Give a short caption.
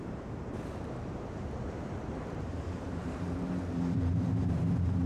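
Surf washing and breaking over rocks, a steady rushing wash.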